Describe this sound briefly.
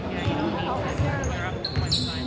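A basketball being dribbled and bouncing on a gym's hardwood floor during a game, with players' and spectators' voices calling out, all echoing in a large hall.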